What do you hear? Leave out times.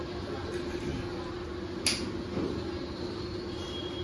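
Inverter refrigerator compressor, run directly from a home-made test drive board, humming steadily.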